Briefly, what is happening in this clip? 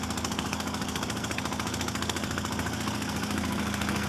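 Engine of a small wooden fishing boat under way, running at a steady speed with an even, unchanging note.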